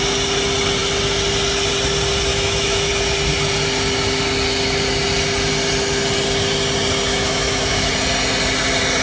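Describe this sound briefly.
Woodmaster four-head CNC router at work, its spindles running with a steady whine while the bits carve grooves into a wooden panel, over a constant hiss.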